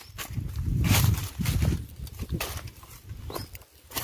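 Footsteps crunching through dry fallen leaves and twigs on a forest trail, irregular steps throughout, with a low rumble, loudest about a second in.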